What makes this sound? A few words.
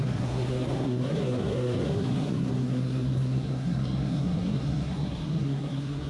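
vehicle engine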